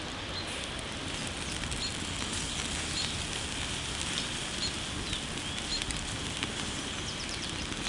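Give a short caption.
Outdoor ambience over a bed of charcoal embers: scattered small crackles and clicks from the coals under a spit-roasting pig, with small bird chirps over a steady hiss.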